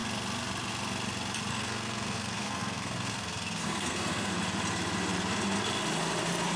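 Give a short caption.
Small gasoline engine of a powered reel lawn mower running steadily.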